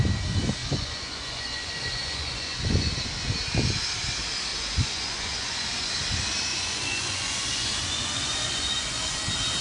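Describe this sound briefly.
Boeing 757-200's twin jet engines whining steadily at low power as the airliner rolls slowly along the runway, the whine's pitch sliding slowly up and down.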